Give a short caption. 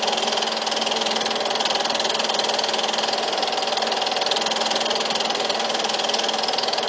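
Film projector running through 8mm film: a steady mechanical whir and hum that does not change, with no other sounds over it.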